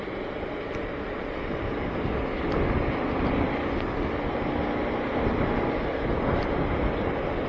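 Riding noise on a Bajaj Avenger 220 motorcycle at road speed: steady wind rush on the microphone over the running engine. A single sharp click near the end.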